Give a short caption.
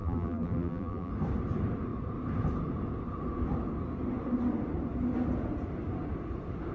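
Seoul Subway Line 5 electric train running, heard from inside the passenger car: a steady rumble of wheels on rail with a steady hum over it.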